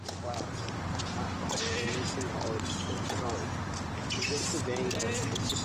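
Tennis rally: the serve and the returns, heard as sharp pops of ball on racket strings about a second apart, the loudest a little past the middle, over steady outdoor background noise.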